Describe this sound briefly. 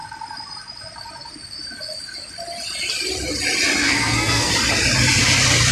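A light truck driving past on a flooded wet road.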